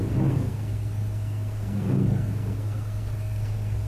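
Chalk writing on a blackboard: two short scratchy strokes, about half a second and about two seconds in, over a steady low hum.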